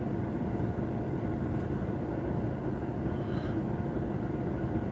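Steady low hum of a car running while parked, heard inside its cabin.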